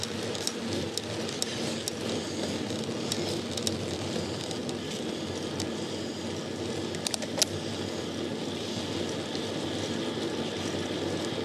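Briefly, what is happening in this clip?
Steady wind and tyre noise of a road bike on the move, picked up by a handlebar-mounted camera, with small clicks and rattles throughout.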